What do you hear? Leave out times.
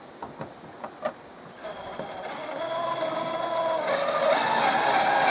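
Cordless drill-driver driving a screw into a wooden plank wall: a few handling clicks.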